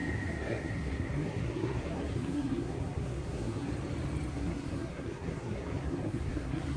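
Steady low engine rumble with a constant hum, unbroken throughout.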